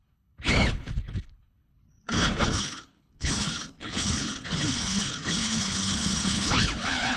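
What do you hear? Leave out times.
FPV quadcopter's motors whining in short throttle bursts, each rising and falling in pitch, as the upside-down quad is flipped back onto its feet.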